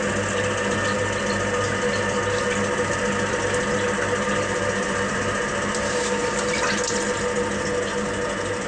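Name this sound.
potter's wheel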